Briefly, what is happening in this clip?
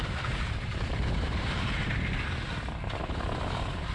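Rushing wind buffeting the microphone of a camera worn by a moving skier, with skis hissing and scraping over packed snow.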